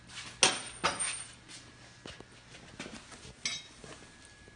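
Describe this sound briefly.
Metal parts clinking as a steel mounting bracket, spacers and small bolts are handled and set onto a FASS fuel pump.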